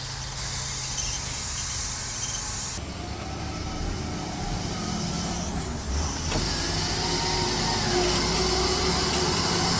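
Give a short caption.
Wheel loader's diesel engine working under load as it scoops sand and lifts its bucket, its pitch rising and falling several times as it revs.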